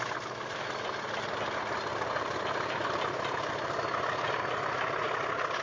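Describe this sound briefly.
English Electric Class 40 diesel locomotive, with its 16-cylinder engine, working past while hauling a train of coaches, with a steady engine drone.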